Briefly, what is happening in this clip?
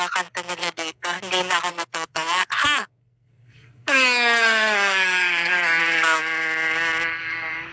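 A woman's voice close to the microphone: a run of quick spoken syllables.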